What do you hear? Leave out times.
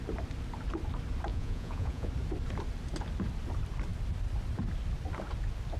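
Small waves lapping and slapping irregularly against a bass boat's hull, with a low wind rumble on the microphone.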